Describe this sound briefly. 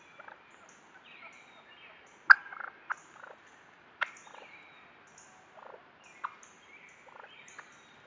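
Wild turkeys giving short, sharp clucking calls.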